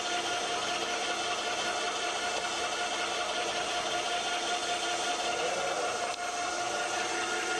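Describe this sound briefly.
Automated assembly machinery running: a continuous mechanical hum and whine on one steady tone over a noisy rattle.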